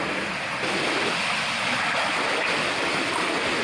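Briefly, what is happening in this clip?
Small waves washing and lapping, a faint steady rush with a few light ticks.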